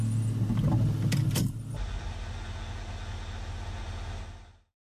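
A motor running with a steady low hum, with a couple of sharp clicks; about two seconds in the sound changes abruptly to a thinner hum, which fades out near the end.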